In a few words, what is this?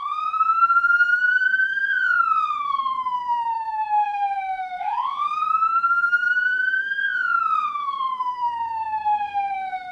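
police siren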